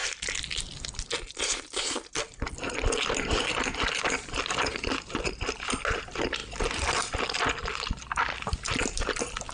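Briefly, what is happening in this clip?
Close-miked chewing of oven-grilled red sea bream flesh: wet mouth sounds and many sharp little clicks.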